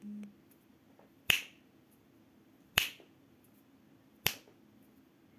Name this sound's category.
Sound effects > Human sounds and actions